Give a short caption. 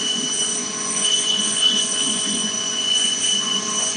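Milwaukee wet/dry shop vacuum running steadily with a high whine while its hose is worked along a track-saw rail.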